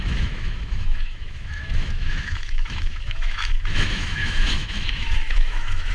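Mountain bike rolling down bare rock and loose gravel: tyres grinding over the stone and the bike rattling and clicking, under heavy wind buffeting on the camera microphone.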